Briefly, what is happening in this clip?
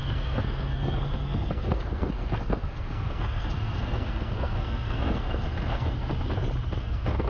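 Heavy wind buffeting on the microphone of a Honda Gold Wing touring motorcycle riding at road speed.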